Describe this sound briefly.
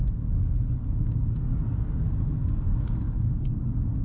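Hyundai Creta with its 1.5-litre petrol engine under way: a steady low rumble of engine and road noise.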